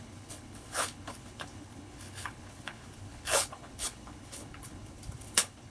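A Dr. Jart+ sheet-mask pouch being worked and torn open by hand: scattered crinkles and crackles with a few short rips, the sharpest near the end.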